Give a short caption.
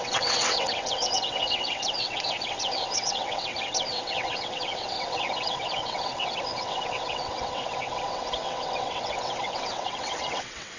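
Birds chirping in a quick, busy run of short calls, one note held briefly early on, over a faint steady background hum.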